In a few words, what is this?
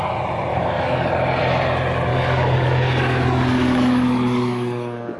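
airplane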